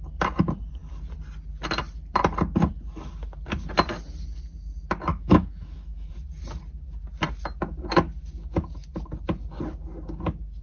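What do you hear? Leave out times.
Open-end wrenches clicking and clinking against the threaded metal end fittings of Numeric shifter cables as their lock nuts are tightened, one wrench (a 14 mm) holding the fitting. The clicks are irregular, often several in quick succession, over a steady low hum.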